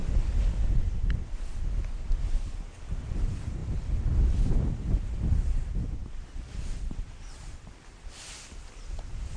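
Wind buffeting the microphone in uneven gusts, a low rumble that swells and eases, with a short hiss near the end.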